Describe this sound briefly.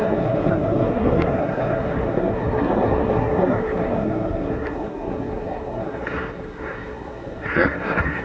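Wind buffeting the microphone of a head-mounted action camera during a downhill ride through powder snow, mixed with the hiss of snow under the rider.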